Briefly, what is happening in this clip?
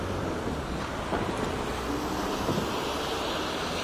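Road traffic noise from passing vehicles.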